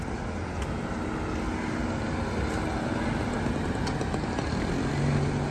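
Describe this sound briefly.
Street traffic: the steady noise of passing motor vehicles.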